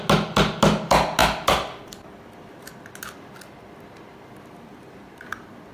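An egg knocked six times in quick, even succession against a hard edge to crack its shell, followed by a few faint clicks as the shell is pulled apart over a plastic bowl.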